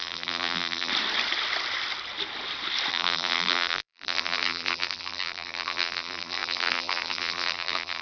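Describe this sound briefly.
Small lake waves lapping and splashing against boulders and a pebble shore, a steady wash of water with small splashes throughout.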